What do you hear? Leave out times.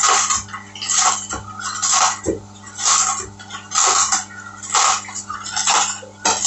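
Horizontal slow juicer running with a steady motor hum while its auger crushes celery stalks into juice, giving repeated crunching snaps.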